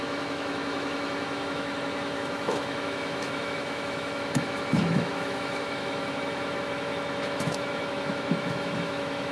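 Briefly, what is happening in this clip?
Stanley Logger firewood processor running with the tractor that powers it, a steady engine-and-hydraulic hum, broken by scattered knocks and clunks of logs and split wood.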